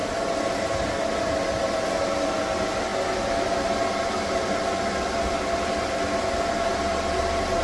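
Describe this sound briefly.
EG4 inverters' cooling fans running loud and steady under a load of about 100%: an even rush of air with a steady whine in it.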